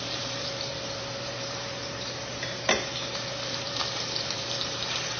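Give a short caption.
Marinated chicken pieces frying in oil in a frying pan, a steady sizzle, with a faint steady hum underneath.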